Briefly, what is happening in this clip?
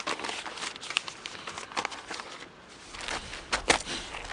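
Paper notepad being handled: irregular crinkling and small crunching clicks.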